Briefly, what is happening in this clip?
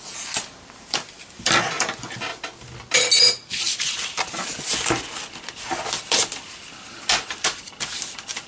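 Packaging and paper crinkling and rustling as sticker sheets and packets of chipboard embellishments are handled.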